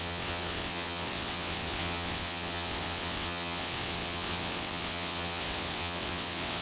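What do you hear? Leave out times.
Waterfall and a small cascade into a pond, a steady rush of falling water at an even level.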